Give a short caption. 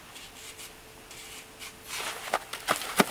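Footsteps and rustling on a grass lawn as people creep and crawl across it.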